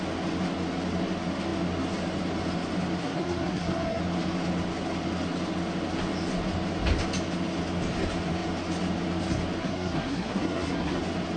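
Steady low mechanical hum with several constant pitches, with a few faint taps around the middle.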